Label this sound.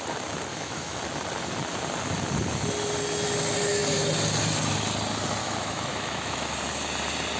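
rain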